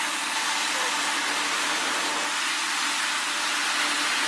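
Severe squall-line winds rushing through trees, a loud, steady noise with no let-up.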